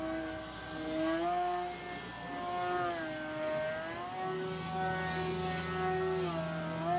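Electric motor and propeller of a small foam RC model biplane whining, its pitch rising and falling smoothly several times as the throttle is opened and closed.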